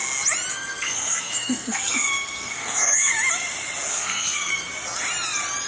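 Recorded calls of northern resident killer whales of the A clan, played back through a tablet's speaker: a string of overlapping pulsed calls, each gliding up and down in pitch, over a steady hiss. The loudest call comes about three seconds in.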